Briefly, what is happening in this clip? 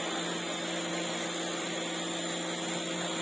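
Pressure washer running steadily: a constant motor hum under the hiss of its water jet spraying slime off concrete steps.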